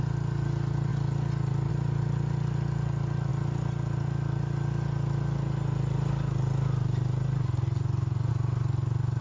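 Small motorcycle engine running steadily at low speed, close by. The engine note shifts slightly about seven seconds in.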